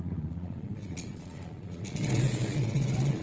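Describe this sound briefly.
A vehicle engine running with a steady low hum.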